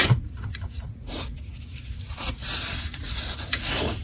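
A watercolour paintbrush brushing and dabbing on sketchbook paper, with a soft scratchy hiss in the second half. A single sharp tap about a quarter second in is the loudest sound.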